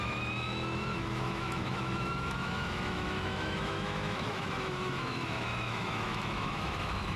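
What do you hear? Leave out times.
Stealth B7 race car's V8 engine heard from onboard at racing speed, its pitch climbing through the gears again and again and dropping back at each shift or lift.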